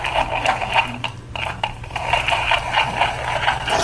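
1/10-scale Axial SCX10 rock crawler's electric motor driving its newly installed center transmission gearbox, the gears whirring with a steady scraping, ratcheting edge. It grows louder near the end; the new gearing is working.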